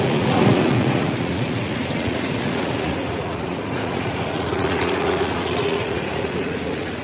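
A motor vehicle's engine running steadily, its hum drifting slowly in pitch.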